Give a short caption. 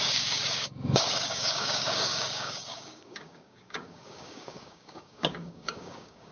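Aerosol spray can hissing in three bursts.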